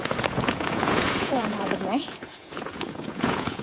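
Blue plastic tarpaulin rustling and crinkling, with gritty scraping of compost, topsoil and manure, as the sheet is lifted and folded to mix the potting mix. A short vocal sound comes in about halfway through.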